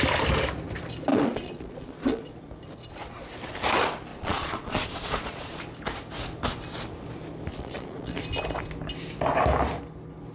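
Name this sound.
water tap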